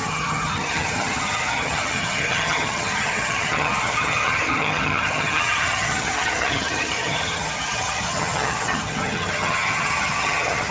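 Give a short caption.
Diesel engine of an orange Hitachi hydraulic excavator running steadily, loud and close, with a steady low hum and mechanical noise over it.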